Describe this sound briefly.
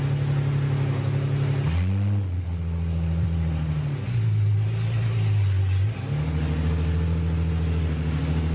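BMW M30B35 3.5-litre straight-six on individual throttle bodies, running loudly through its exhaust as the E28 pulls away slowly under its own power. The engine speed dips and recovers several times.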